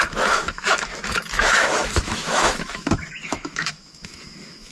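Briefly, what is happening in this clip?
Camping gear being handled and packed: nylon stuff sacks rustling and being pulled over gear, with scattered scrapes and knocks as items are set down.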